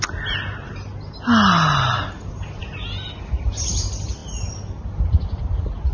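Songbirds chirping and calling, with short high calls scattered through. A louder, rough sound that drops in pitch comes about one and a half seconds in, over a steady low rumble.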